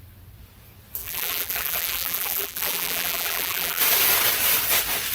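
Tissue-paper packing crinkling and rustling as it is handled and pulled apart. It starts about a second in and stops just before the end.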